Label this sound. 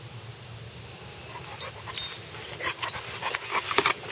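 dog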